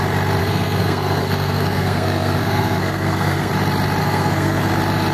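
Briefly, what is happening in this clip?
Indo Farm tractor's diesel engine running steadily while pulling a disc harrow through the soil.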